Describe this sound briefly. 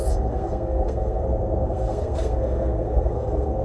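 Steady low rumble and hum of a car cabin, with a few faint clicks of a fork against a takeout bowl.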